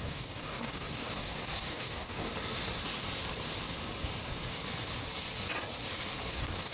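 Barbecue-sauced country-style pork ribs sizzling on a hot grill grate as the sauce caramelizes, with a few sharp clicks as metal tongs flip the ribs against the grate.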